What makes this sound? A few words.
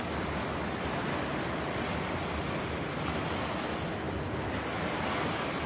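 waves and wind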